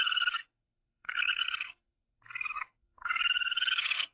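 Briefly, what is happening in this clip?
Asian palm civet (musang pandan) calls, a recording played as a night-hunting lure.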